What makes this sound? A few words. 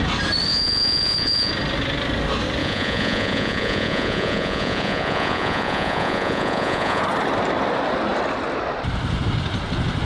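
steam locomotive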